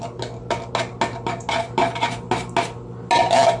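Metal spoon scraping and clinking inside a can of condensed cream of mushroom soup, scooping out the thick soup. A quick, irregular run of clicks and scrapes, several each second, for about three seconds.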